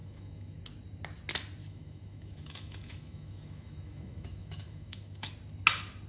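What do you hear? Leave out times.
A small metal scraper blade scraping the grooves of a wet white clay piece, in about a dozen short, crisp strokes with pauses between them.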